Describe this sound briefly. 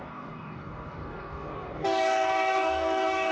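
Class MZ diesel locomotive approaching with a low rumble.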